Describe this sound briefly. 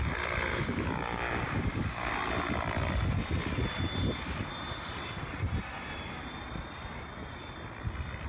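Radio-controlled helicopter flying aerobatics: the rotor blades whoosh loudly, the pitch rising and falling over and over as the rotor is loaded and unloaded through the manoeuvres.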